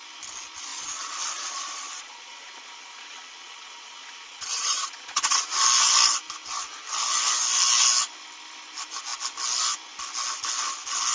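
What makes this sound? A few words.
wood lathe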